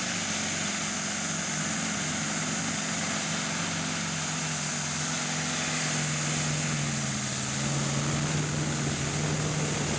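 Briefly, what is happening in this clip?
Light modified pulling tractor's engine running hard under load while dragging the sled, a loud, steady drone over a strong hiss.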